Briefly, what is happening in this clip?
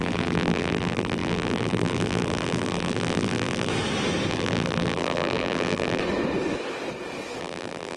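A long passenger train rolling past close by as it gathers speed, with the steady rumble and clickety-clack of locomotive and coach wheels on the rails.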